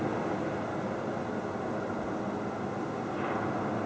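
A steady, low droning rumble with faint held tones in it, the kind of night-time noise reported as 'sky trumpets' (Himmelsposaunen), which the recorder suspects may come from HAARP.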